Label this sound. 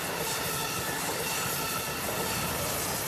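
train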